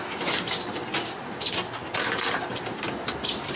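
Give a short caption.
A scatter of light, irregular clicks and taps from kittens scrambling on a wooden cat stand and batting a plastic ball-track toy, mixed with brief high chirps from small birds outdoors.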